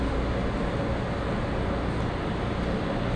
At the station platform, The train arrives